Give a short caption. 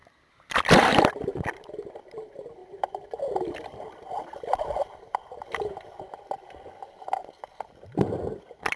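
Pool water splashing and bubbling, heard by a camera underwater.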